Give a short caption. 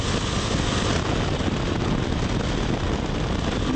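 Single-cylinder dirt bike engine running at a steady cruising speed under heavy wind rush on the microphone.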